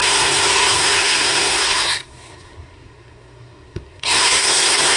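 Cordless drill boring out epoxy filler from a hole in a wooden rifle stock: a steady motor whine whose pitch sags a little as the bit bites, stopping about two seconds in. After a click the drill starts again about four seconds in and runs on.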